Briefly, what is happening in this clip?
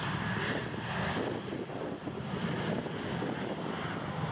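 Airbus A320-200's twin turbofan jet engines at takeoff thrust during the takeoff roll.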